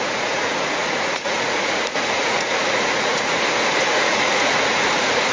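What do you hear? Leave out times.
TIG welding arc on 1.5 mm 304 stainless pipe: a steady, even hiss that starts abruptly as the arc is struck.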